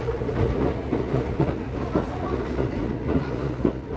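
Kintetsu 1420 series electric train (VVVF-GTO inverter) running along the line: steady running noise and motor hum with the clatter of wheels over the rails.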